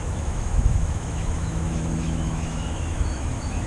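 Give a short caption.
Steady low outdoor rumble.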